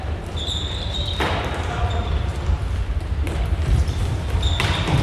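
Floorball play on a sports-hall court: players' footsteps on the hall floor, short high shoe squeaks and a couple of sharp stick-on-ball taps, with players calling out.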